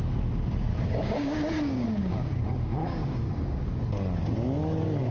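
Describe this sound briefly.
A group of sport motorcycles accelerating together, several engine notes rising and falling in overlapping sweeps as they rev up and shift, over a steady low engine rumble.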